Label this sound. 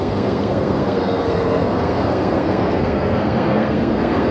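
bridge traffic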